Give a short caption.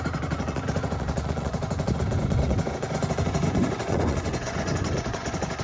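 Aprilia RS125's single-cylinder two-stroke engine idling.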